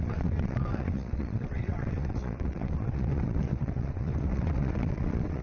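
Wind buffeting the microphone as a steady low rumble, with faint voices in the background.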